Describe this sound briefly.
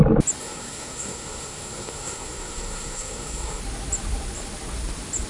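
A broad forest stream flowing, an even rush of running water.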